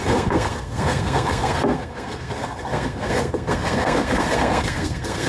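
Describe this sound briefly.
Greasy metal parts of a DeWalt DCF899 impact wrench's hammer mechanism being handled and wiped clean on a workbench: rubbing and scraping, with a few sharp knocks as pieces are picked up and set down.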